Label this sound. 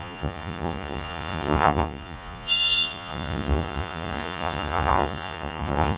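truck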